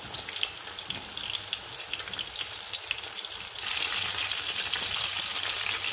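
Rice-flour-battered courgette flowers deep-frying in hot peanut oil: a steady crackling sizzle that gets louder about four seconds in.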